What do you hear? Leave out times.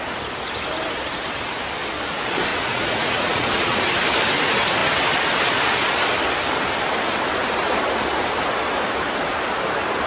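Ocean surf.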